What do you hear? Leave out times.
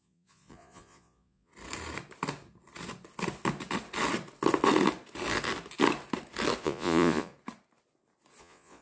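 Teeth of a ryoba Japanese pull saw rasping back and forth across packing tape and cardboard, cutting open a box's taped seam. It comes in several bursts of quick strokes with short pauses between.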